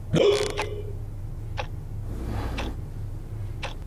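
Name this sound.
hiccup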